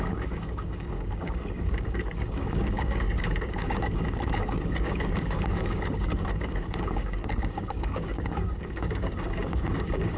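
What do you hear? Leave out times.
Steady low rumble of gusty wind and choppy water around a small motorboat, with many small knocks and slaps throughout.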